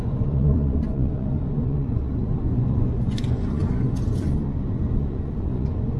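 Steady low rumble of a car driving along a paved road, heard from inside the cabin: engine and road noise.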